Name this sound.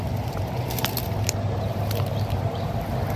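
nightingale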